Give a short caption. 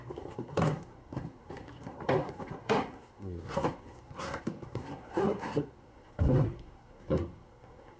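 Cardboard packaging being handled and unwrapped by hand: irregular rustling and crinkling, with several sharp knocks and thumps as the box and its contents are moved about.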